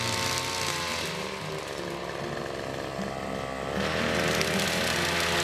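Petrol brush cutter's engine running at high revs while cutting grass. About a second in the revs drop for a couple of seconds, then open up again near four seconds.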